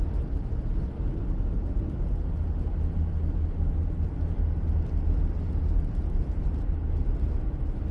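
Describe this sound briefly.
Car driving on a wet road in the rain: a steady, deep road and engine rumble.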